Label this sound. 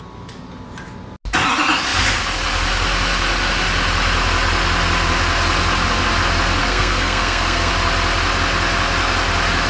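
diesel engine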